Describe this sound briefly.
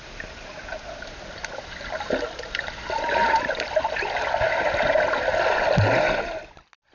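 Swimming-pool water heard with the microphone underwater: a muffled gurgling and bubbling.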